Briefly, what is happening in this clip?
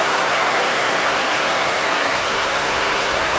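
Shallow mountain stream rushing over flat rock ledges and small cascades.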